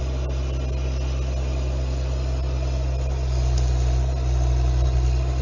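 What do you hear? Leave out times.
Kubota U17 mini excavator's three-cylinder diesel engine running steadily as the machine tracks along and works its boom, hauling whole trees over the snow.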